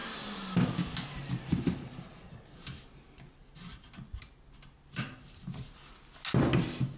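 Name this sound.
jigsaw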